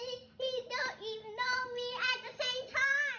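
Young girls singing in high voices, in short sustained phrases.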